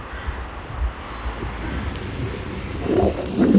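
Outdoor street ambience: a steady low rumble that slowly builds, with two brief louder sounds near the end.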